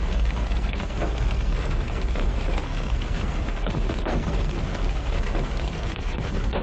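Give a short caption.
Rain falling on a car's roof and windshield, heard from inside the car: a steady hiss full of individual drop hits, with a low steady hum underneath.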